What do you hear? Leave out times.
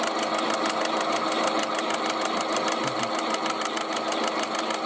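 Homemade milling machine driven by a washing-machine motor, running steadily with its cutter milling through the thin tin lid of a can.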